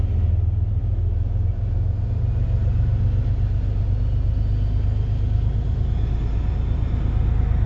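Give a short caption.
MBTA HSP-46 diesel locomotive running while its commuter train stands at the platform: a deep, steady engine drone throughout.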